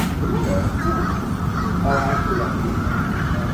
Summit Street, Trinity College - Main Quad: Crows
Recording of crows, they come out to the main quad routinely around 4pm.